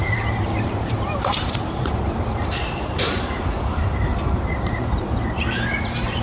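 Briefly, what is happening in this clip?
Tennis rally.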